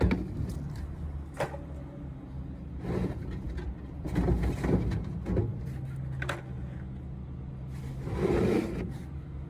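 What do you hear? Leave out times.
Plastic soda crates and bottles on a hand truck knocking and clattering as they are moved, over a steady low hum.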